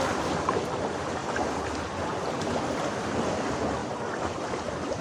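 Small sea waves washing and splashing against shoreline rocks: a steady hiss of surf.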